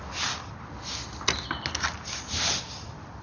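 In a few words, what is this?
soil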